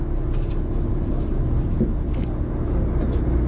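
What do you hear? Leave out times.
Sportfishing boat's engine running steadily: a continuous low drone with a steady hum. A few short clicks from handling gear on deck.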